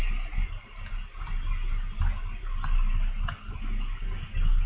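Stylus tip tapping and scratching on a tablet screen during handwriting: a string of irregular short clicks over a steady low hum.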